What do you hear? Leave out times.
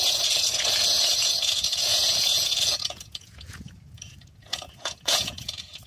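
Hand chain of a manual chain pulley block rattling continuously as it is pulled hand over hand to hoist a borewell pump's pipe.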